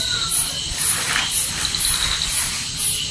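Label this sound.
insects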